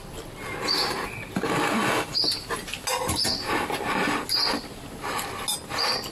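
Close-by chewing and crunching of food in stretches, while a bird gives a short high chirp over and over, about once a second.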